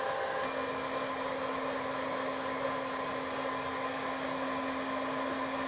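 Hot-air popcorn popper, 1200 W, used as a fluid-bed coffee roaster, running steadily: its fan blows hot air up through a load of green coffee beans with an even whirring hum over a rush of air. A single brief tick sounds near the end.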